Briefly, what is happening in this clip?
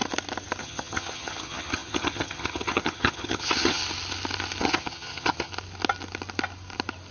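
Hot ghee poured from a pan over rice in a large aluminium cooking pot, sizzling with a dense run of sharp crackles where it hits.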